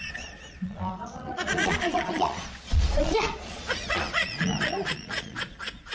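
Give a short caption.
Laughter in rapid repeated bursts.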